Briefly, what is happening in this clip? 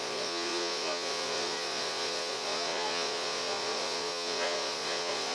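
Passenger ferry's engine running steadily, a constant drone with a steady hum, mixed with the rush of wind and water during the crossing.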